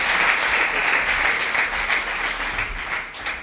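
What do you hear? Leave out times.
Audience applauding in a hall.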